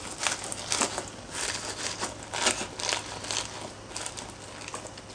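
A frozen squeeze ball with gel beads inside, frosted and icy, crackling and crunching as it is squeezed and kneaded by hand.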